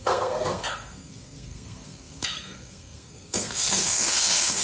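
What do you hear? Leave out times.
Urad dal tipped by spoon into hot ghee in an iron kadai.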